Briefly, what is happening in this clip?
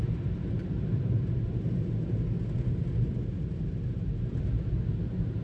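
Steady low rumble inside a car rolling slowly out of an automatic car wash bay.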